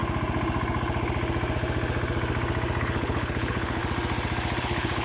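Cub Cadet 147 garden tractor's single-cylinder Kohler engine running steadily and loudly off choke, with a fast, even firing pulse. The hood and unbolted fenders rattle from the engine's shaking.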